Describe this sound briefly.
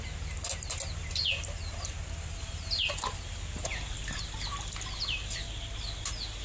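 Birds chirping.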